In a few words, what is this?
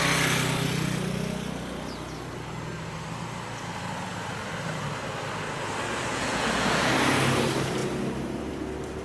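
vehicle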